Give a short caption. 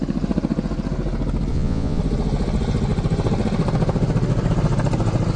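Firefighting helicopter with a water bucket slung beneath it, flying low overhead.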